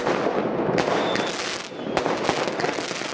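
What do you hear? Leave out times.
Fireworks and firecrackers going off in great numbers: a dense run of overlapping bangs and crackling.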